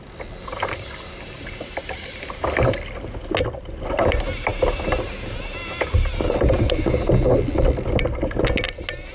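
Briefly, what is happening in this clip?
Water sloshing and slapping against a fishing kayak's hull, with irregular knocks and clicks of gear being handled aboard.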